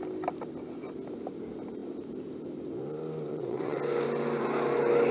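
Simulated engine sound from 1:10-scale RC crawlers' onboard sound modules: a low, steady engine note that rises in pitch as the throttle opens about two and a half seconds in, then settles and grows louder. A couple of small clicks come early.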